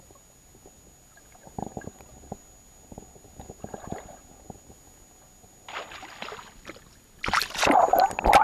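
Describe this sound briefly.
Water heard by a microphone in a submerged camera housing, muffled: scattered faint knocks and gurgles.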